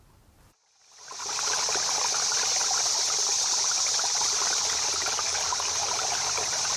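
Running water of a stream: a steady, bright rushing that fades in after about a second of near silence.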